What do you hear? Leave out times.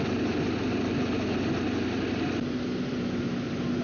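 Fire engine's engine running steadily, an even low rumble.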